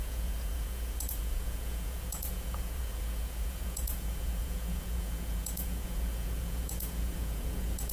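A computer mouse button clicking five times, a second or two apart, each click a quick press-and-release pair, over a faint low hum.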